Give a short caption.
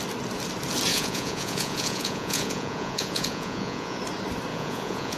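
Small beads rattling and clicking against a clear plastic box as fingers scoop handfuls out.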